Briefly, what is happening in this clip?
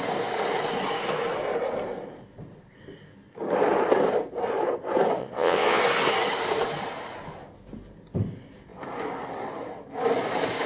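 Model train running along the layout's track: a whirring, rasping rattle of wheels on rail and motor that swells and fades several times as the train passes close by and moves away.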